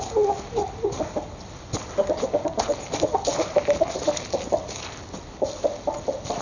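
Chickens, a rooster with his hens, clucking: runs of short low clucks in quick succession, with light clicks and rustles in between.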